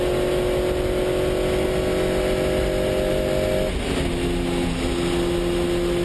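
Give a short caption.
Lotus Elise race car's engine under hard acceleration, heard from inside the cockpit. Its pitch climbs slowly through each gear.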